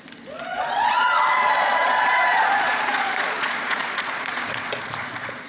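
Audience applause with a few cheering voices, swelling about half a second in and fading away over the next few seconds.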